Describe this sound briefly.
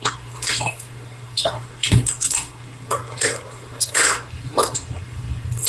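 A person eating with the hands, close to the microphone: irregular chewing, lip smacks and wet mouth clicks, over a faint steady low hum.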